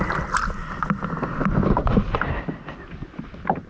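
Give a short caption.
Handling noise in a plastic fishing kayak: scattered knocks and clicks of gear against the hull.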